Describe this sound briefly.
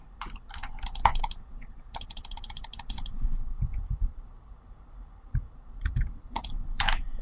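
Laptop keyboard typing.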